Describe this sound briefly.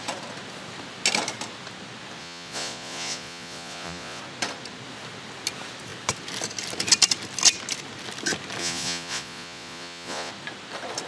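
Wood fire in a folding fire pit crackling, with irregular sharp pops over a steady hiss.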